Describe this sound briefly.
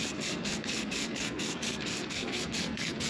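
Aerosol can of Rust-oleum filler primer hissing as it is sprayed onto bare steel in quick sweeping passes, with a few short breaks between passes.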